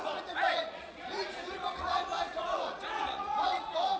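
Several voices talking and calling out over one another, with crowd chatter around them in a large hall. A low thud sounds about two seconds in.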